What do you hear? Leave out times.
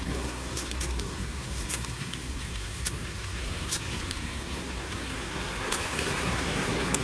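Potatoes, onion, pancetta and cavolo nero frying in butter and oil in a frying pan, sizzling steadily with frequent small pops and spits.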